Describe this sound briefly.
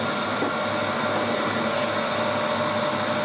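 Milling machine end mill taking a facing cut on small metal parts clamped in a vise, a steady metal-cutting sound. The cut takes 1.6 mm off each face.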